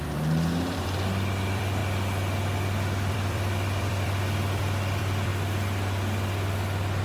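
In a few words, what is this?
diesel engine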